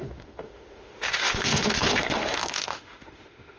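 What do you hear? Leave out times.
Small plastic toy trucks cracking and snapping as a car tyre rolls over and crushes them on asphalt.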